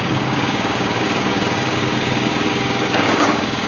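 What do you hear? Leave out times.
Yamaha C3 50cc four-stroke scooter engine idling steadily.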